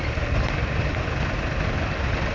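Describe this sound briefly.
Nuffield 460 tractor engine idling steadily.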